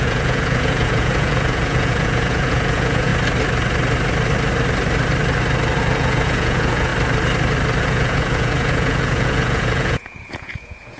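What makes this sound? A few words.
van engine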